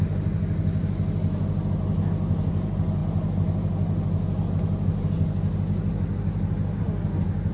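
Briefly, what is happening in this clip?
Steady low drone of an engine running.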